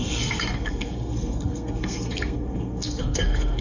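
Cutlery clinking and scraping against plates while eating: light, scattered clicks, a few more of them near the end.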